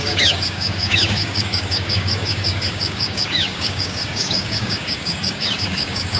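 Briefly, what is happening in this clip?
Outdoor rural background.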